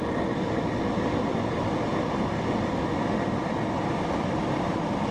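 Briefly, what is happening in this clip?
Homemade electric jet engine, a brushless electric motor spinning a centrifugal compressor that blows through a kerosene combustion chamber, running steadily at high speed: a loud, even rush of air with a faint steady whine.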